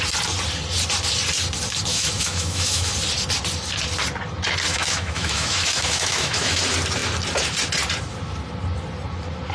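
Paper rustling and scratching as fingers rub a rub-on transfer's backing sheet down onto a wooden cutting board, burnishing the transfer so every piece sticks. The rubbing comes in short, irregular strokes and dies down about eight seconds in.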